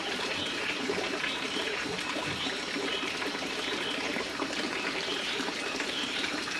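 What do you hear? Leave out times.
Water running and splashing steadily into a pond.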